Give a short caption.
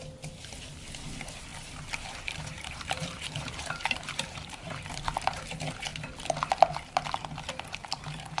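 Silicone-coated whisk beating eggs, sugar and salt in a glass mixing bowl: a continuous fast clicking of the wires against the glass, with the liquid sloshing.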